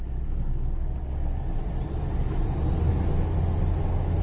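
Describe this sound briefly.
Truck engine running under load, heard from inside the cab while driving over a rough dirt road.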